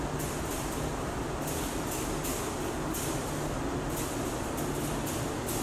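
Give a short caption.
Paint spray gun spraying a coat onto a boat hull: a loud, steady rush of air with a low hum underneath.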